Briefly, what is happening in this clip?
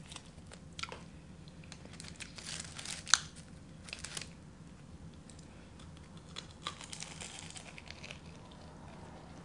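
Paper wrapper of a fried apple pie crinkling and tearing, with crisp crunching of the pastry crust being bitten and chewed. Scattered small crackles.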